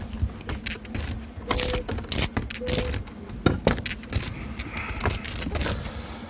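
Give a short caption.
Poker chips clicking and clattering at the table as players handle and shuffle them, in irregular runs of light clicks.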